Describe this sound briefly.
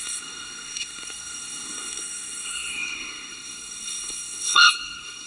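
Steady high buzzing of insects in the grass, with a few faint falling bird calls.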